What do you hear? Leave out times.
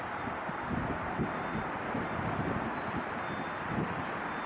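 Otis hydraulic elevator in a parking garage arriving and opening its doors.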